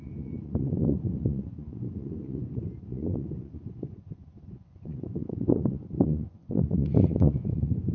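Wind buffeting the microphone: a low, gusty rumble that rises and falls, dropping away briefly about four and a half and six seconds in.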